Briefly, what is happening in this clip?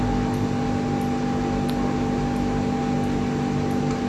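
Steady electrical hum with a few constant tones over an even background hiss: room tone with no distinct action sound.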